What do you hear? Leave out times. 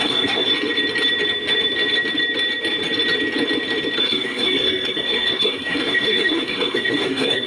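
Mechanical power press running continuously with an automatic-feed washer die, punching the washer and its centre hole in one stroke from steel strip, with rapid, steady strokes. A steady high whine runs over the stamping.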